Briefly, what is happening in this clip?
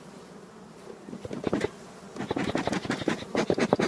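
Honeybees buzzing at an opened hive while the plastic sheet covering the frames is peeled off and the comb pocket is handled. This gives two runs of rapid crackling and scraping.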